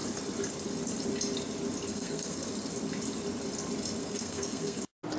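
Kitchen tap running steadily, the stream splashing over hands and a small fish into a stainless steel sink. The sound drops out for a moment near the end.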